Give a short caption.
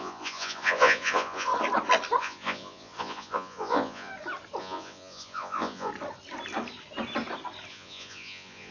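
A pen of domestic ducks and chickens calling together.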